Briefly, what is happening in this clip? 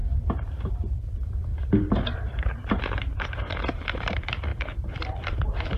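Irregular light clicks and clatter from a plastic food-processor bowl and lid being handled, with some rustling.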